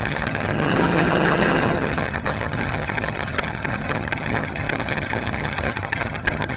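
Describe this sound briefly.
Radio-controlled Sig Senior model airplane rolling over rough dirt on its landing gear, the airframe rattling with many sharp clicks and knocks over the steady whine of its motor.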